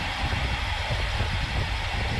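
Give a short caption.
Steady wind buffeting and road noise on a bicycle-mounted camera's microphone while riding in a road-race group at over 30 mph.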